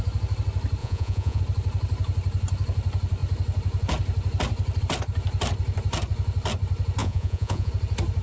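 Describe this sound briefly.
Side-by-side UTV engine idling steadily.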